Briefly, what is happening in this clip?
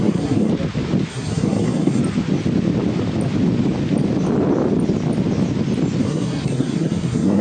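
Steady low wind rush across the microphone, with faint single high chirps throughout.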